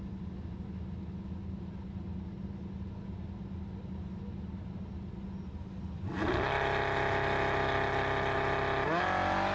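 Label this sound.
supercar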